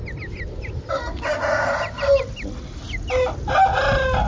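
Young chickens peeping in short, high, falling chirps throughout, while a rooster crows twice, each crow lasting about a second and a half; the second crow is louder.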